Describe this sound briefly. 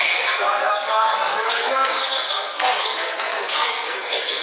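A basketball bouncing on a hardwood court in a large, echoing sports hall, with players' and spectators' voices and calls throughout.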